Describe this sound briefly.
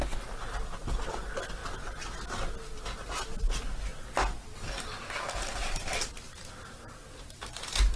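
A cardboard blaster box of football trading cards being torn open and its foil-wrapped card packs pulled out: tearing, rustling and crinkling, with a few sharp snaps or knocks.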